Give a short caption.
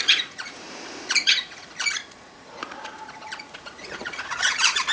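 Wild birds calling in repeated bursts of harsh, chattering squawks.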